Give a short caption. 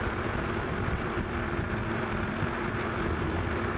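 Bicycle tyres humming on asphalt while riding, a steady hum over road and traffic noise.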